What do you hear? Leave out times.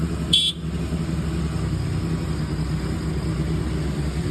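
Sport motorcycle engines running steadily at low, even revs as the bikes roll along slowly.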